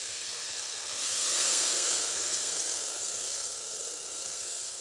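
Onion-and-spice masala in hot mustard oil hissing and sizzling with steam after a little water is poured into the pressure cooker pan. The hiss swells about a second in, then slowly eases.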